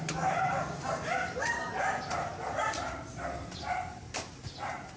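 Small dog yapping repeatedly in quick short barks, about three a second, dying away near the end.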